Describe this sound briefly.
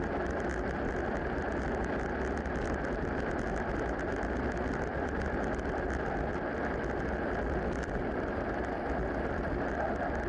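Mountain bike rolling along a gravel track, heard from a camera riding with it: a steady loud rush of wind and tyre noise, with small clicks and rattles scattered through it.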